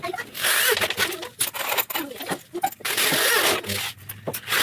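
Corded electric drill run in short bursts, its bit boring into a pine bed post; the loudest burst comes about three and a half seconds in.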